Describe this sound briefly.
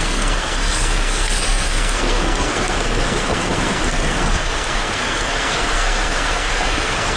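Wild boar kebabs on metal skewers sizzling over hot charcoal, a steady crackling hiss of fat and juices dripping onto the coals. A few sharp metallic clicks come as the skewers are turned.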